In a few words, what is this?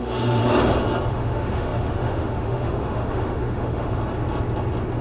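gas furnace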